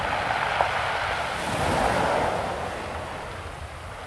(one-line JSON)
{"title": "Qixingtan Beach, Xincheng Township - the waves", "date": "2016-07-19 14:27:00", "description": "sound of the waves\nZoom H2n MS+XY +Sptial Audio", "latitude": "24.04", "longitude": "121.62", "altitude": "6", "timezone": "Asia/Taipei"}